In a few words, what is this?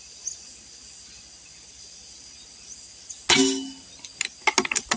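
air rifle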